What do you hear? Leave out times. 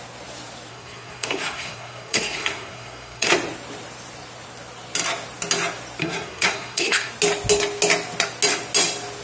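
Long metal spoon stirring a wet jackfruit and coconut milk mixture in a stainless steel wok, clinking and scraping against the metal pan.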